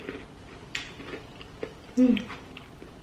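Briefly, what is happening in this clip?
A person eating bakso meatball soup: chewing and mouth noises in short, scattered spurts.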